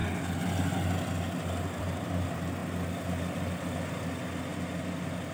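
Daedong combine harvester's engine running steadily with an even low hum.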